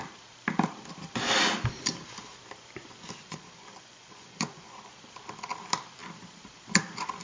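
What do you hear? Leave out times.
Scattered light metallic clicks and scrapes of a hook pick probing the pins inside a lock's keyway under tension, searching for the pin that is binding.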